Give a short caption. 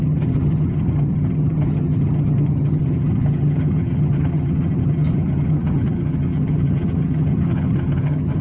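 Cabin noise of a Boeing 777-200 climbing out just after takeoff: the jet engines at climb thrust and the rush of air, a loud, steady, low rumble.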